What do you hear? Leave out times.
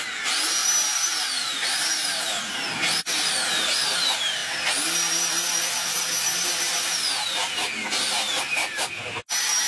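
An electric angle grinder with a sanding disc shapes a wooden knife handle. Its high motor whine sags in pitch again and again as the disc bites into the wood.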